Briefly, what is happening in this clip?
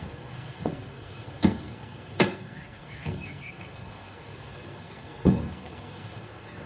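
Wooden spatula knocking and scraping against a non-stick pan while stir-frying diced bell peppers.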